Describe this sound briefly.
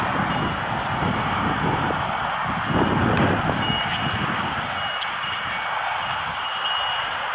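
Outdoor ambience: a steady background hiss, low rumbles of wind on the microphone coming and going, and faint short bird calls.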